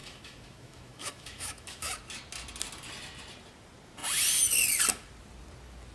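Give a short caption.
Light clicks and scrapes of hands working at a Telecaster's metal bridge.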